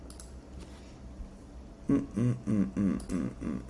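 A few faint clicks, then from about two seconds in a man hums under his breath in short notes that rise and fall, without words.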